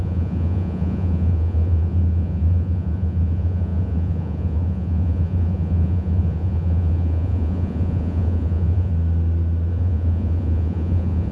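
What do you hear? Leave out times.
Cabin noise of a de Havilland Canada DHC-6 Twin Otter in flight: its two PT6A turboprop engines and propellers making a steady, loud drone. A deep hum dominates, with a higher tone above it that wavers in and out.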